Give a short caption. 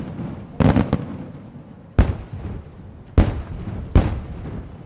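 Fireworks display.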